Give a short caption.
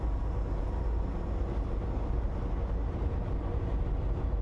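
Inside a semi-truck cab at highway cruising speed, with the truck pulling a loaded trailer. A steady low rumble from the diesel engine and tyres on the road runs under a faint, steady mid-pitched hum.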